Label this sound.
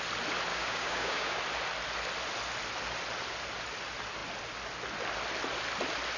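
ocean waves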